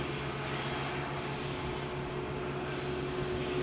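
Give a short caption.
TasRail TR-class diesel locomotives hauling a freight train in the distance: a steady engine drone with a held hum.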